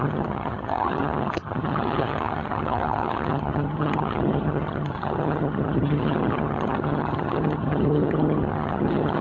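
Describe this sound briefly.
Strong wind, 35 knots gusting to 55, buffeting a waterproof camera's microphone, mixed with waves and water splashing around a sea kayak. A few sharp knocks stand out.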